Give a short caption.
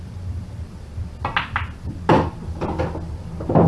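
Pool balls clacking as shots are played: the cue strikes the cue ball and the balls knock together, in several clusters of sharp clicks over a low steady hum.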